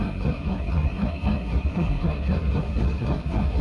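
Steam locomotive C58 363 pulling out of a station, its beat coming about four times a second over a steady high hiss of steam.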